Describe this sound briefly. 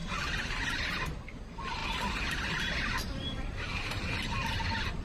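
Wildlife calling outdoors in a repeating pulse.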